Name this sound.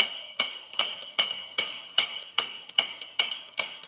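hammer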